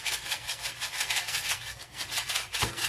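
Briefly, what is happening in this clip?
Whole black peppercorns shaken out of a plastic bag, pattering onto a raw chicken and into a plastic basin as a rapid run of small ticks, with the bag crinkling.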